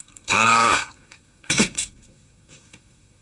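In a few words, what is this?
vacuum pump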